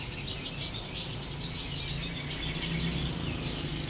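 A cage crowded with young sunbirds chirping together: many quick, high, overlapping chirps without pause, over a steady low hum.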